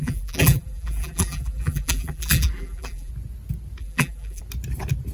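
Small plastic and metal parts of a Tyco Power Torque locomotive drive clicking and tapping as they are handled and fitted back together, with two sharper clicks about a second and a half and two seconds in.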